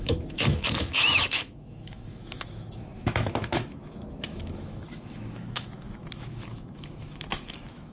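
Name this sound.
power tool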